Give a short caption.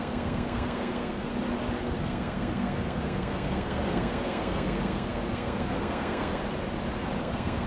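Steady rush of wind buffeting the microphone, mixed with the wash of the sea churned up by a moving ship, with a few brief low gusts thumping the microphone.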